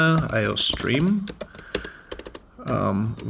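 Computer keyboard typing: quick, uneven key clicks as a line of code is entered.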